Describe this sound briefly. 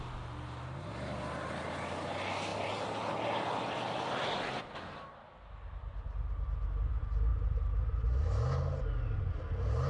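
Inside the cabin of a GMC Denali SUV at high speed: steady engine drone with tyre and wind rush.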